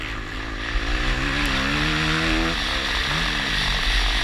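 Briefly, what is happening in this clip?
Motocross bike engine revving hard, its pitch climbing through the gears and dropping back again and again as the throttle is opened and shut.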